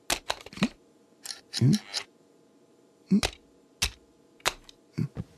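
Sharp plastic clicks and clacks, irregularly spaced, from a toy slot car being set into its track and its hand controller being handled. Short, low vocal murmurs come between the clicks.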